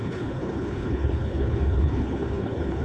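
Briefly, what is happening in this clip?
Airliner engines heard inside the passenger cabin as a steady, loud hum and rush.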